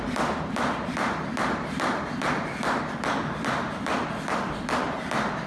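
Jump rope slapping the rubber-matted gym floor on each turn, in a steady rhythm of about three slaps a second.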